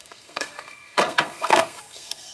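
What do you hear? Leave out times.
Handling noise as batteries and their wires are set into a scooter's plastic battery tray: a few clicks.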